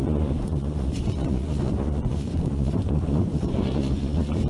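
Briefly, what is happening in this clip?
Wind buffeting the microphone.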